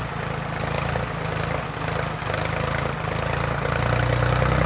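Escort tractor's diesel engine running under load as it works the field with a disc harrow, growing louder about four seconds in as it comes closer.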